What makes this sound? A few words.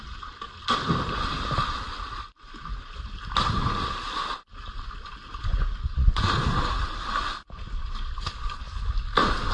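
pool water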